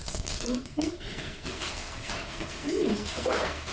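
Chocolate-bar wrapper crinkling in the hands, with a sharp crackle about half a second in, and short hummed 'mm' sounds while tasting the chocolate.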